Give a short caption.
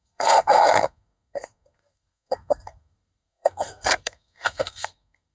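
Scattered short crunches and scrapes of moist garden soil being dug and handled while seedlings are transplanted.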